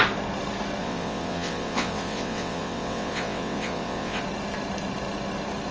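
Light clicks and taps of a plastic-capped spice jar and measuring spoon being handled: one sharper click a moment in, then a few faint scattered ticks, over a low steady hum.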